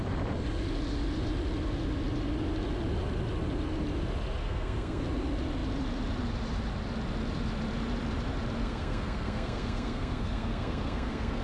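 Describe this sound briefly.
Zipline trolley running fast down a steel cable: a loud, steady rush of wind on the microphone with the pulley wheels' hum, which sinks slowly in pitch as the ride slows.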